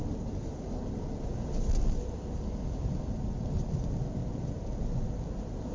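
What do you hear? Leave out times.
Car engine idling with a steady low rumble.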